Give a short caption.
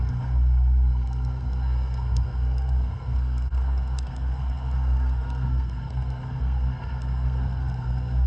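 Underwater sound heard through a camera housing at depth: a steady low rumble with faint steady hums that shift a little now and then, and sparse faint clicks.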